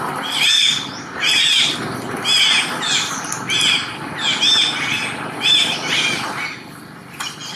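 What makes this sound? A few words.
bird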